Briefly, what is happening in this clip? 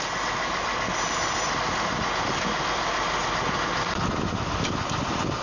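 Fire-brigade crane truck's engine running at idle.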